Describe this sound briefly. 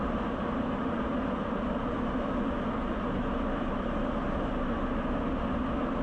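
Sapporo subway Tozai Line train running on its rubber tyres through the tunnel, heard from inside the car as a loud, steady running noise.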